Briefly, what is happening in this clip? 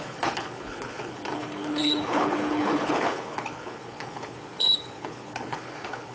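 AEG front-loading washing machine washing in its customer-service test cycle: the motor turning the drum, with irregular knocks and clicks as the laundry tumbles.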